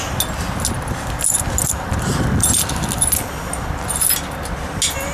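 A bunch of keys jangling, with several short metallic clinks over a few seconds, against a steady low rumble.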